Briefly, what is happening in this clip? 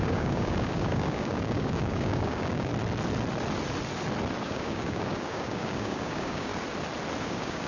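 Helicopter in flight with the doors off: loud, steady wind rush through the open door over the helicopter's drone.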